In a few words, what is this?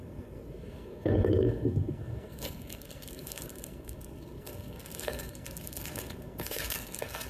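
plastic wrap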